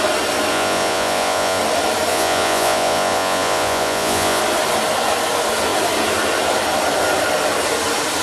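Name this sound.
vacuum cleaner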